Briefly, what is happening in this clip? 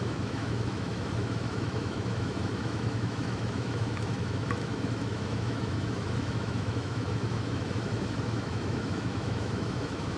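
Steady low hum and hiss in a kitchen as a pot of chicken boils in water and ghee on the cooktop, with a few faint clicks.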